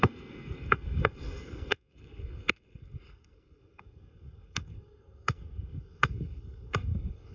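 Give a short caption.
A hammer striking a stone nodule held against a rock.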